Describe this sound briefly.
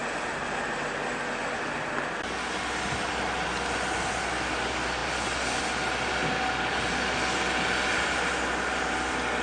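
Compact tractor's engine running steadily as it tows a lawn roller over the turf.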